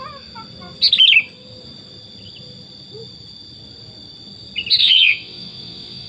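Sooty-headed bulbul (kutilang) calling: two short, loud phrases of quick falling whistled notes, about a second in and again near the end, with a few fainter chirps at the start.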